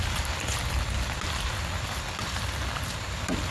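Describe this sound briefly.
Stainless steel kitchen tongs clicking against the plates and the cooking pot while serving noodles.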